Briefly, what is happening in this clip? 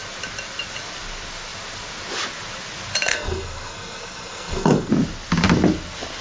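Handling noises from a plastic netting tube and an elastic meat net as a cased pork neck is slid through them: scattered short knocks and clicks.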